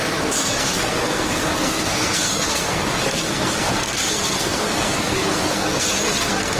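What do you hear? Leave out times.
Tea-packaging machinery running steadily on a factory floor: a dense mechanical clatter.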